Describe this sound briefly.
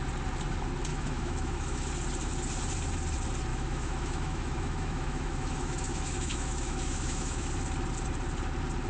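Fishing boat's engine running steadily at idle, an even low rumble.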